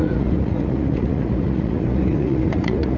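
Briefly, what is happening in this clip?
Steady drone of a passenger aircraft's cabin in flight, engine and airflow noise heard from a seat by the window, even and unbroken.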